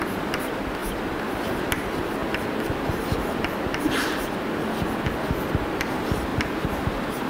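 Chalk writing on a chalkboard: faint, irregular taps and scratches as each stroke of an equation is made.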